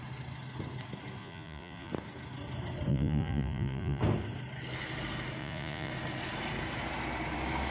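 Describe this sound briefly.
Outdoor street ambience in snowfall.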